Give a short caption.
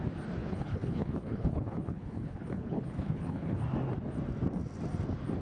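Steady, wavering low rumble of outdoor noise, with no clear single source.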